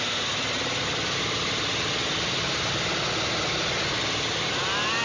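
Small inboard engine of an outrigger fishing boat running steadily, loud and close, with a voice starting near the end.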